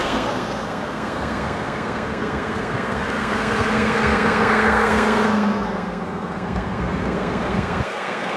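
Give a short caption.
Road traffic: motorcycles and cars passing one after another, each swelling and fading away, with engines running.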